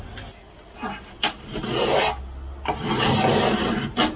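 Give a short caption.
Hand sanding on a fibreglass shelf.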